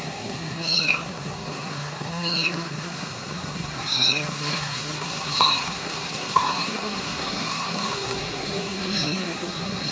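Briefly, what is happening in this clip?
Hungry street kittens mewing over and over while being fed.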